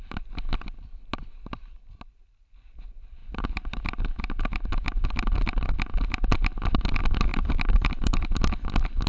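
Xiaomi Yi action camera on a French Bulldog's harness being jolted as the dog runs, giving rough knocking and rattling handling noise over a low rumble. A few separate knocks at first, then about a second of near lull, then a dense, fast clatter from about three and a half seconds in.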